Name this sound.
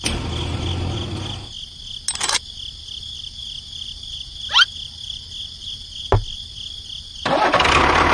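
rooster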